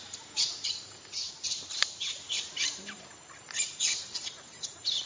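A quick, irregular series of short, high-pitched chirping calls, about two or three a second, many sliding down in pitch, with the loudest a little before the end.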